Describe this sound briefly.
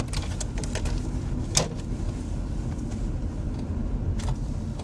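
Steady low rumble of a car's engine and tyres heard from inside the cabin while driving, with a few short, light clicks scattered through.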